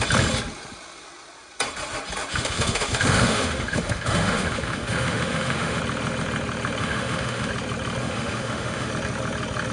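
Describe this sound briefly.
A turbocharged Mercedes OM603 inline-six diesel engine, standing bare on the shop floor, is started on the test stand.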